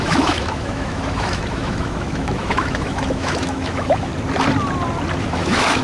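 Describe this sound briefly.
Water splashing and slapping against the hull of a small sailing dinghy beating upwind, with wind on the microphone.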